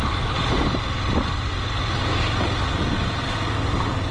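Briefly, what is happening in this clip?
Motorcycle engine running steadily at low speed, heard from on the bike.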